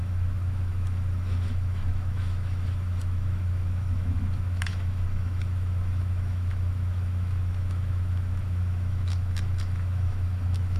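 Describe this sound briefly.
A steady low hum.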